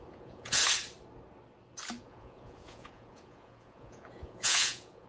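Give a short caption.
3D-printed semi-automatic HPA (high-pressure air) Nerf blaster firing.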